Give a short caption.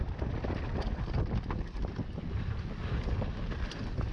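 Wind buffeting the camera microphone over the rumble of a mountain bike rolling fast down a dirt trail, with frequent small clicks and rattles from the bike and the ground.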